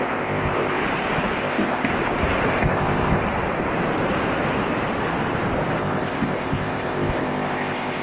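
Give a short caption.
Whitewater rapids rushing steadily around an open canoe, heard on an action camera with some wind buffeting the microphone.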